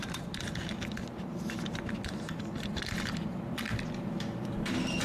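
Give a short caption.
Small plastic toy monster trucks handled and knocked against one another in a wooden box: a busy run of clicks, clatters and scrapes, with three longer rasping stretches.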